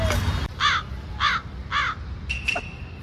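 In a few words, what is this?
crow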